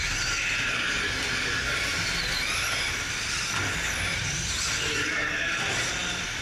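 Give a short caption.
Electric short-course RC trucks with 17.5-turn brushless motors racing on a dirt track. Their motors whine and their tyres hiss.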